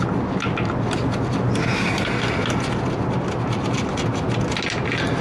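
Scattered light metallic clicks and taps of a wrench working on a car battery terminal clamp, over a steady low hum.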